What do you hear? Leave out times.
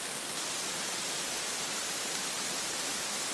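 Small waterfall cascading over rocks.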